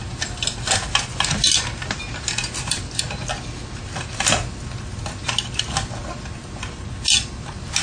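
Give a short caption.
Irregular light metallic clicks and clinks as the Franklin motor's steel case and end bell are fitted back together by hand and turned on their through-bolts, in scattered clusters over a faint steady hum.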